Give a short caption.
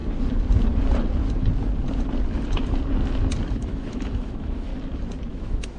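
Mountain bike riding along a dirt track: wind buffeting the camera microphone, a steady rumble from the tyres, and scattered clicks and rattles from the bike over the bumps.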